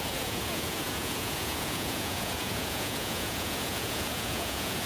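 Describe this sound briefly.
Fast mountain river rushing over rocks and a small cascade: a steady, loud rush of water.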